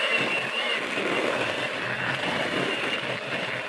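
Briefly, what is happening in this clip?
Electric hand mixer running steadily with a thin high motor whine, its beaters churning wet cake batter in a bowl.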